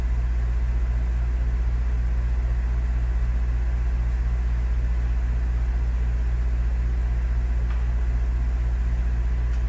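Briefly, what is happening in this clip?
Steady low hum, loud and unchanging, with a slight rapid pulsing in its lower tones.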